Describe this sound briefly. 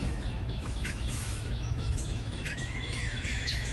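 Birds chirping with short, scattered calls, a few of them sweeping up in pitch, over a steady low background rumble.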